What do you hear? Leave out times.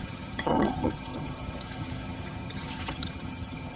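Plastic serving utensils working through saucy noodles in a ceramic bowl and dishing them onto a plate.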